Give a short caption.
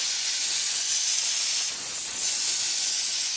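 Compressed-air hopper texture gun with a 6 mm nozzle spraying a cork-and-glue mix, laying a first coat.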